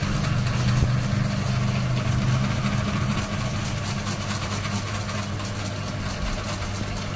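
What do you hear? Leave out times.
Three-blade ceiling fan running at speed.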